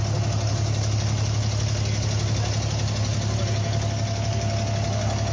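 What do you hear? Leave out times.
Diesel engine of an abra water taxi running steadily under way, a loud, even low drone with a faint steady whine above it.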